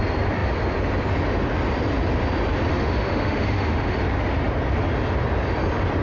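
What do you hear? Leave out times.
Florida East Coast freight train rolling past at speed: a steady loud rumble and clatter of wheels on the rails.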